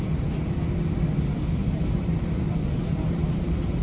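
Airbus A319 cabin noise beside the wing as the jet rolls along the runway: a steady low rumble of the engines and the wheels, with a faint steady hum.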